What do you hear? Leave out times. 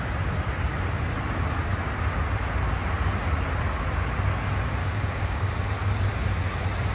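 2020 Chevrolet Silverado 2500HD engine idling steadily.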